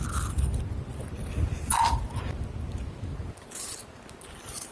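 Mouth chewing dry, soft freezer frost: a few faint crunches, with one sharp, louder crunch about two seconds in.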